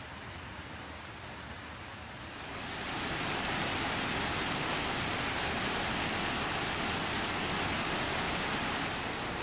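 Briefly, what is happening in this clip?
Shallow mountain river rushing steadily over its rocky bed, a continuous even wash of water.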